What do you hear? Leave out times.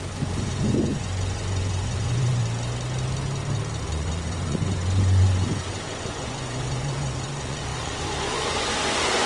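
Subaru Legacy B4 2.5i's flat-four boxer engine idling.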